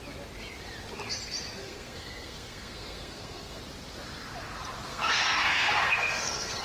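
Outdoor ambience with a few faint bird chirps, then a louder burst of noise lasting about a second and a half, starting around five seconds in.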